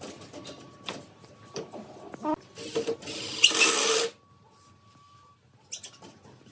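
Cordless driver running as it drives a screw into pallet wood: one run of about a second and a half near the middle, with a few light wooden knocks before it.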